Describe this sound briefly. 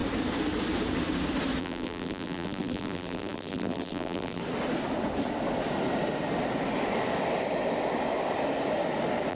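LMS Royal Scot class 46115 Scots Guardsman, a three-cylinder 4-6-0 steam locomotive, passing at speed at the head of a train of coaches.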